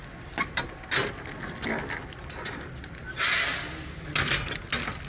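Footsteps and sharp metal knocks and clanks at a semi-trailer's rear swing doors, with a short hiss about three and a half seconds in, over a low steady hum.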